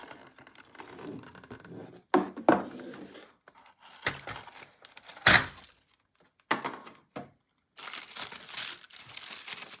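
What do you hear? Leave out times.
Unboxing handling noise: a cardboard box and a plastic tray being handled, with scattered knocks and taps and the crinkling and tearing of plastic and tissue wrapping.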